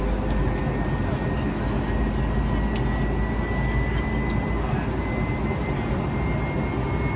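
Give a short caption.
Steady roar of an Airbus A320's CFM56 jet engines and rushing air, heard inside the passenger cabin during the climb after takeoff. A faint whine rises slowly in pitch over the first two-thirds.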